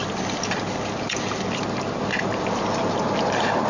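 Low steady background noise inside a car cabin, with a sharp short click about a second in and a fainter one a second later, from eating with a fork out of a plastic takeout tray.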